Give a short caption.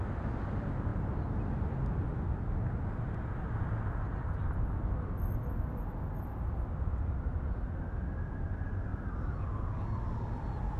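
New York City subway 2 train running, heard from inside the car: a steady low rumble and rattle of the car on the track.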